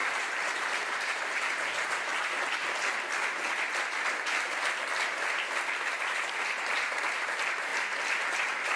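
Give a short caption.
Audience applauding: a long, steady round of clapping from a seated crowd.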